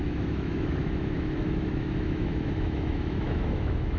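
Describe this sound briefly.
Bristol 250 Classic 250 cc motorcycle engine running steadily at road speed, mixed with wind rushing over the microphone.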